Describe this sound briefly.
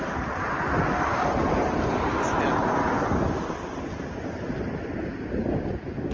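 Traffic passing on a road bridge, three vehicles swelling up and fading away one after another, over a steady rumble of wind on the microphone.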